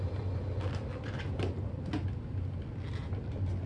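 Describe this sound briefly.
Scattered plastic clicks and light knocks from a Hoover canister vacuum and its power nozzle being handled with the motor off, over a steady low hum.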